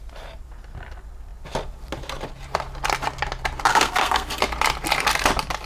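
A small foil blind bag being handled and torn open, crinkling. A few light clicks at first, then busy crinkling from about three seconds in.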